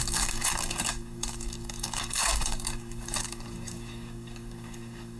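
Crinkly wrapper of a Select football card pack crackling and tearing as it is opened by hand, dense in the first second, with a couple of louder rustles a few seconds in. It then fades to faint handling sounds as the cards are pulled out.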